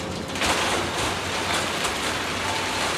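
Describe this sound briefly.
Excavator diesel engines running with a steady hum.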